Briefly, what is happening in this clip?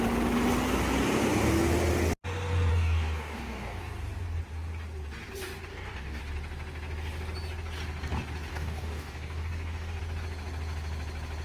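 Peterbilt side-loader garbage truck running with a steady low diesel rumble.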